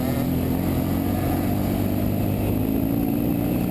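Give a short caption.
BMW R1200 GS boxer-twin engine running under way on a dirt track, its pitch rising and falling as the throttle opens and closes.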